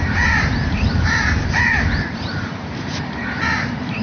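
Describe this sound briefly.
A flock of house crows cawing.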